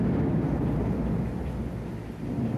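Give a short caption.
Thunder.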